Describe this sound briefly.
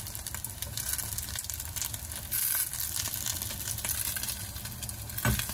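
Rice balls sizzling as they pan-fry in a nonstick pan, with light clicks and scrapes from a spatula turning them.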